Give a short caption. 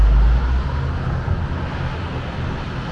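Road traffic noise from a vehicle passing on the adjacent roadway.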